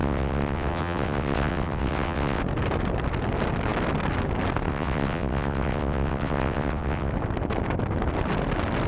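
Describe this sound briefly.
Heavy wind rush buffeting the on-board camera of an RC model plane in flight, with the plane's motor and propeller droning underneath.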